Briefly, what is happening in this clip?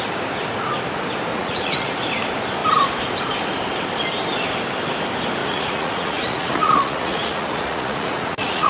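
Birds calling over a steady outdoor hiss.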